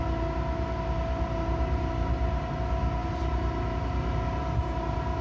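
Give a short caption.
Steady engine drone of a passenger boat underway, a low rumble with a few steady hum tones over it.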